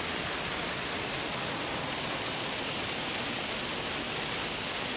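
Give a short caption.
Mountain stream rushing steadily: an even, unbroken hiss of running water.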